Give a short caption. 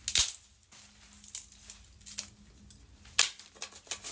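Woody branches being cut and handled: sharp snips and cracks.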